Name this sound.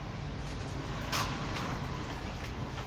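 root ball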